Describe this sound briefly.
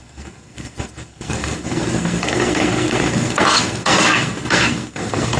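Spatula scraping and tossing sliced tindora (ivy gourd) around a non-stick frying pan, over a steady sizzle of frying oil.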